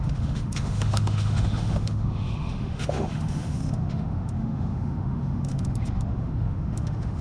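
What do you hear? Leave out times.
A hooked trout thrashing and splashing at the surface on a bent spinning rod.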